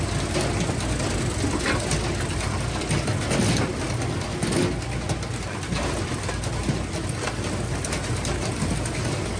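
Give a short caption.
Engines of log-splitting machinery running steadily.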